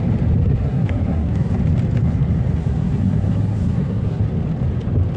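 Steady low rumble of a car's engine and tyres heard from inside the cabin while driving, with a few faint knocks.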